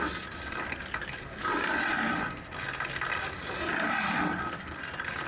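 A kukri blade being sharpened by hand: three long scraping strokes along the steel edge, about two seconds apart.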